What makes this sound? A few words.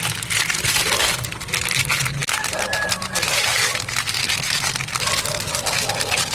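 aluminium foil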